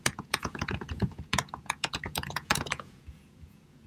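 Typing on a computer keyboard: a quick run of about fifteen keystrokes that stops about three seconds in.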